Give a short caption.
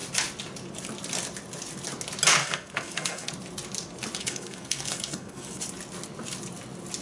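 Plastic meat packaging crinkling and crackling as it is cut open with a small knife and peeled off a rack of lamb.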